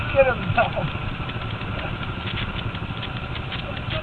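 Brief faint talking from people close by in the first second, then only low background noise with small scattered ticks.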